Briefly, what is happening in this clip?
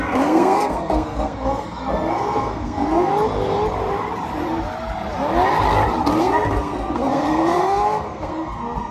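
Car doing a burnout at full throttle, tyres screeching.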